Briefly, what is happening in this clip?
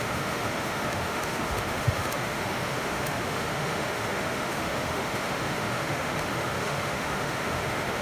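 Steady rain falling: an even hiss with scattered sharp ticks of drops striking near surfaces.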